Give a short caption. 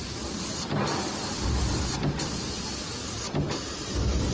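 Mechanical power press running a progressive stamping die: a steady hiss and running noise.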